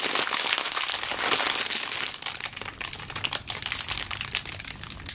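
Clear plastic packaging bag crinkling as hands squeeze and turn a jumbo sheep squishy sealed inside it. The crackling is dense for the first couple of seconds, then thins to scattered crinkles.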